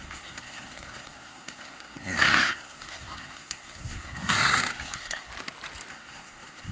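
Miniature horse trotting in harness, giving two loud, breathy half-second blasts about two seconds apart, a little under two and a half and about four and a half seconds in, with light ticking between.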